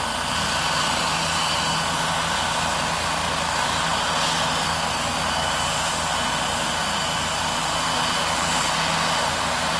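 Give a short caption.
Turbine helicopter overhead, running steadily and loudly: a high turbine whine over a low rotor hum that holds even throughout.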